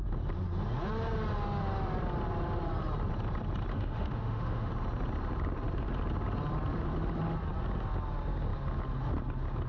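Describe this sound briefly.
Onboard sound of a Division 1 superkart's 250cc twin-cylinder two-stroke engine under way.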